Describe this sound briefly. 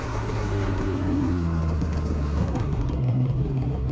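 Polaris snowmobile engine revving up and down with repeated throttle blips while it is ridden through deep powder.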